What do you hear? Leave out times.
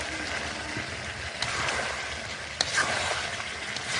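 Chicken and potato pieces in spice paste sizzling in oil in a metal pot as they are slow-fried (kosha) and stirred with a spatula, with a few sharp knocks of the spatula against the pot.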